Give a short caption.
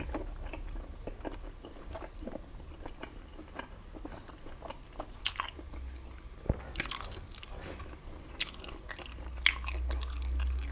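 Close-miked chewing and biting of steamed chicken momos and stir-fried instant noodles, with many short wet mouth clicks.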